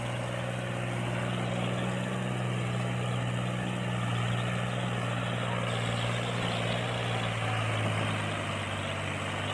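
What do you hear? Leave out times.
Small electric motor of a miniature water pump running steadily with a hum, its tone shifting slightly a couple of times, over the splashing of water gushing from the outlet pipe.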